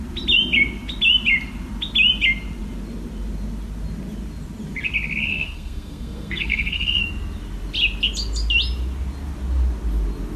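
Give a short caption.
A small songbird singing phrases of quick, downward-sliding chirps, several phrases with pauses between them, over a low steady background rumble.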